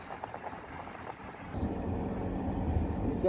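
Car engine and road rumble heard from inside a moving car, growing louder with a steady engine tone from about halfway through. A voice starts briefly near the end.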